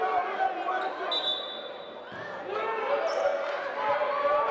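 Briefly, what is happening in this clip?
Gymnasium basketball game sound: many voices of players and crowd shouting and talking, with a basketball dribbling on the court and short sharp clicks and squeaks throughout.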